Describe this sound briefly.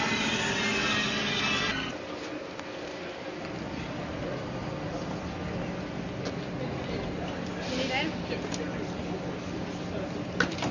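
A standing Thalys high-speed train on the platform, its equipment giving a steady hum with high whines.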